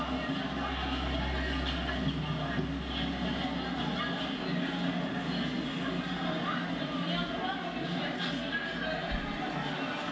Plumlovska, Sound Booth
Its site-specific sound instalation. Sounds of energic big cities inside bus stops and phone booths in small town.
Original sound record of Prague by
Jakub Jansa